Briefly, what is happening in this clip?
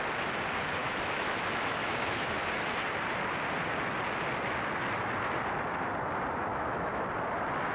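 Steady loud roar of a foot-launched powered hang glider in flight, heard on its onboard camera: engine and propeller noise mixed with rushing air, the higher hiss fading and returning a few times.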